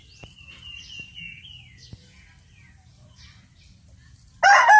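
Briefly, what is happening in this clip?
Rooster crowing.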